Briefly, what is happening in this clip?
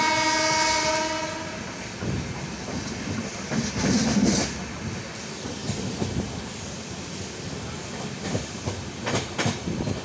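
Train running on the rails, heard from a carriage window: steady wheel and running noise with clicks from the track.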